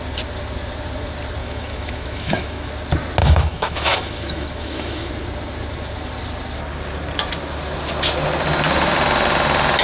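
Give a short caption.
A turning tool cutting a spinning apple-wood and resin mug blank on a Laguna 18/36 wood lathe.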